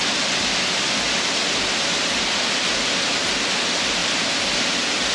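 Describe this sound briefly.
Waterfall pouring, a loud, steady rush of water.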